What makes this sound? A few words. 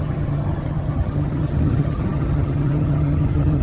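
motorboat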